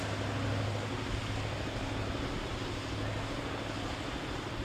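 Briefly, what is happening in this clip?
Powerboat engines running as boats cruise past: a steady low engine hum that swells and fades in loudness, over a wash of water and wind noise.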